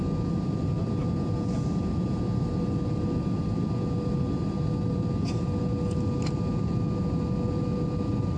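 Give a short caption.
Steady cabin noise of a jet airliner descending on approach, heard inside the cabin: a constant rush of engines and airflow.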